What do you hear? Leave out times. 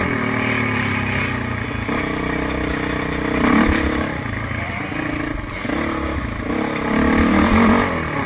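Dirt bike engines revving up and down with repeated throttle bursts.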